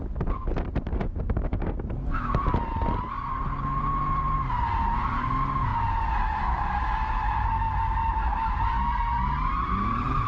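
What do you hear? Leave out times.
Car tyres squealing in a long, wavering screech as a BMW slides through the corners, with its engine revving up and down underneath, heard from inside the stripped cabin.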